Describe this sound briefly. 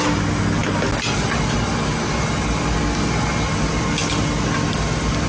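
Steady low machine hum, the running of kitchen equipment, with a few short knocks and clinks as dishes and a serving spoon are handled.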